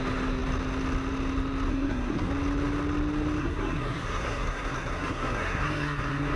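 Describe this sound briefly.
Triumph Speed Triple's three-cylinder engine running under way, its pitch rising and falling.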